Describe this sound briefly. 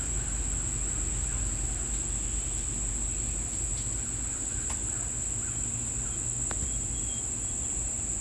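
A steady high-pitched whine over a low background hum, with a few faint ticks.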